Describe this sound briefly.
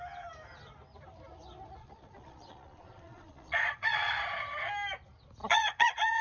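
Gamefowl roosters crowing several times.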